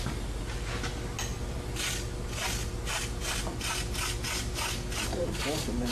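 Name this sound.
scraping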